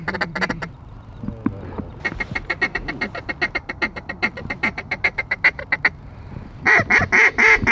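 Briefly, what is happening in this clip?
Waterfowl calling in rapid runs of short honks and quacks, one run after another.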